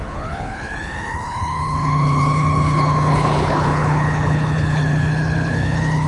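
Fire truck siren wailing: a slow rise, a long gradual fall, and another rise starting near the end. A steady low hum comes in about two seconds in.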